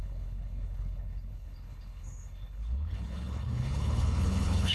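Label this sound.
car engine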